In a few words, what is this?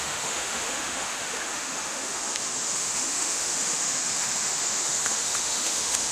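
rushing noise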